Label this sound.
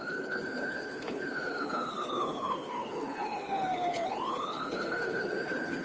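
siren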